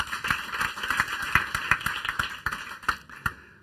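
Small audience applauding, dense clapping that thins out and stops about three and a half seconds in.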